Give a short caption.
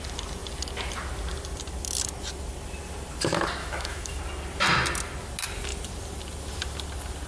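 Hand ratchet and socket loosening intake manifold bolts: repeated short runs of ratchet clicking and metal tools clinking, with a low steady hum underneath.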